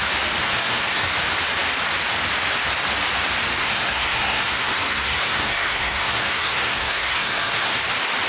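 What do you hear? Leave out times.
Water pouring down a steep stone weir spillway into the pool below: a steady, even rush of falling, splashing water.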